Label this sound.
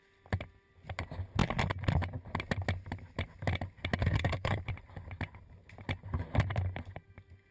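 microphone handling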